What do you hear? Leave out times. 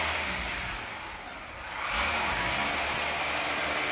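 Electric drill running steadily while boring holes into the floor for anti-termite chemical injection.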